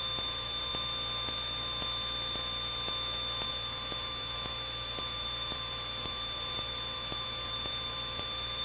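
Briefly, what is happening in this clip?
Cessna 172N's four-cylinder Lycoming engine and propeller droning steadily in the cabin, heard as an even hum and hiss with a high whine on top.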